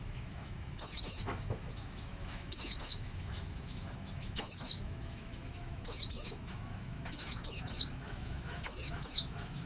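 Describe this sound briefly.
White-eye (pleci) giving its 'double' call.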